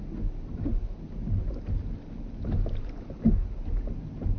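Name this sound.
wind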